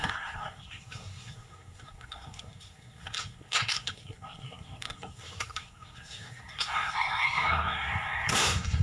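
A rooster crows at the start and again shortly before the end. A few sharp clicks come about three and a half seconds in as the PVC marble toy gun is handled, then near the end the alcohol-fuelled marble gun fires with one loud, sharp bang.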